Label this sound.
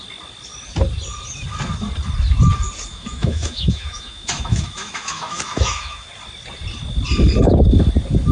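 wind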